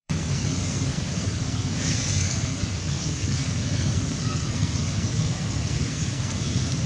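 Steady low outdoor rumble with no clear animal calls, dropping out for a split second at the start; a faint brief hiss comes about one and a half seconds in.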